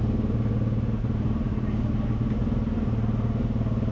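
A steady, low engine drone holding one constant pitch.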